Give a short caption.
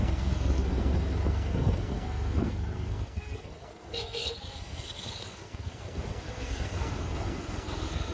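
Road traffic with a steady low engine rumble and wind noise.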